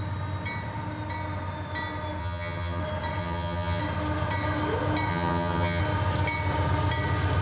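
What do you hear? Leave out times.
Freight train of coal cars led by diesel locomotives, coming closer and passing.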